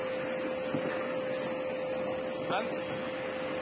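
Vacuum carrot-unloading machine running: a steady whir with one constant humming tone.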